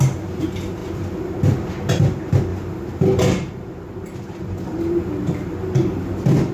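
Dishes and kitchenware knocking and clattering as they are handled at the kitchen counter: a string of separate sharp knocks, with the loudest about three and a half seconds in and near the end, over a steady low hum.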